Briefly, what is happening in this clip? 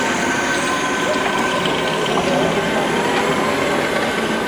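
Distant voices over a steady outdoor background noise, with no sudden sounds.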